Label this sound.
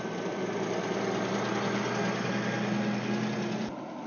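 dump truck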